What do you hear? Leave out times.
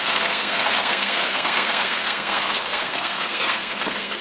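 Aluminium foil crinkling and rustling steadily as a burrito is rolled up tightly in it by hand.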